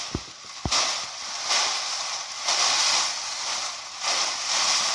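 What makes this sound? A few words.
grass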